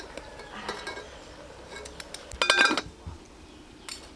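Metal cooking utensils clinking against a metal pot as a whole chicken is stirred and turned, with small scattered taps and one louder ringing clank a little past halfway.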